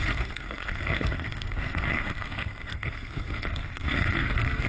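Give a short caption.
Skis rushing through deep powder snow, with wind buffeting a head-mounted camera's microphone and crackling and rustling against it.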